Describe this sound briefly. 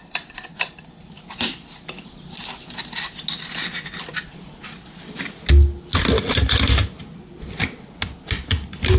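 Metal clicks, rattles and knocks as a piston ring compressor is worked around a piston in a tractor engine's cylinder sleeve.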